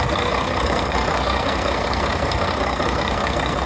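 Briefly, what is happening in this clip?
Volvo VE D12 12-litre inline-six diesel engine of a tandem-axle truck idling steadily, with two short dips in level.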